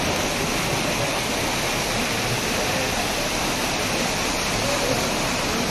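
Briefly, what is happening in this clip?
Floodwater rushing steadily through an overflowing storm-water drain channel, a constant, even sound of fast-moving water.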